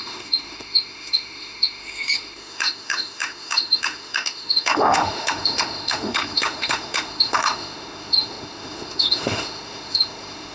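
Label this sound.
clicks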